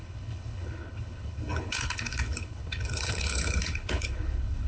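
Handheld decorative tape pen drawn along a ruler over card stock, making a clicky, rasping rolling sound in two strokes from about two seconds in, then a sharp click.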